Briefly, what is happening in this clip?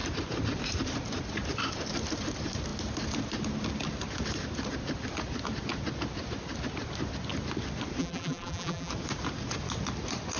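Guinea pigs chewing a long blade of grass: many faint, crisp clicks of small teeth biting through the leaf, coming in quick runs, with a soft rustle of the leaf.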